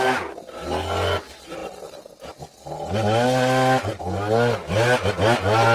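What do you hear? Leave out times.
Maruyama backpack leaf blower's engine being throttled up and down in short revs.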